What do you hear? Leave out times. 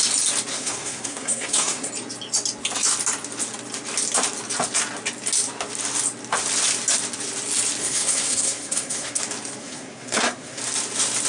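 Plastic zip-top bag crinkling and dry banana chips clicking together as they are handled and dropped into the bag.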